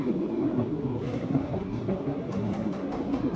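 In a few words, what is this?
subway train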